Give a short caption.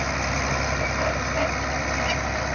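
Vintage crawler bulldozer's diesel engine running steadily while the machine pushes soil.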